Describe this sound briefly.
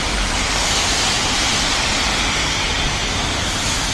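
City street traffic on rain-wet pavement: vehicles passing with tyre hiss and engine rumble over a steady wash of traffic noise.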